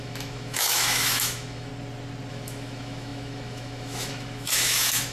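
Ratchet wrench working engine bolts in two short bursts, about half a second in and again near the end, over a steady electrical hum; the bolts are very tight.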